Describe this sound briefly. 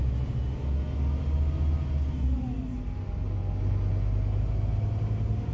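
Scania DC9 five-cylinder diesel engine and Opticruise gearbox heard from inside the bus while it pulls away.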